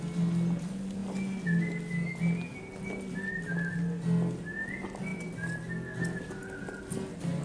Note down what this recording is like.
Rue Noël Ballay - This artery is one of the main shopping streets of the city. Walkers go quietly, sometimes with rather amused discussions. A tramp and his dog wait in front of an establishment. Everyone knows the guy, this causes him plays nothing and chats a lot. But on the other hand, as soon as he begins to play the guitar, and to... whistle (we will describe the sound like that), we quickly run away !